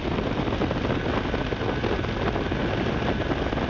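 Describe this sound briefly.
Honda Hornet 900 motorcycle riding at a steady road speed: its inline-four engine running under steady wind rush on the camera's microphone, with a faint high tone that comes and goes.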